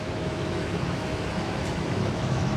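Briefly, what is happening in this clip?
Electric motor of an automatic cast-aluminium gate running as the gate moves.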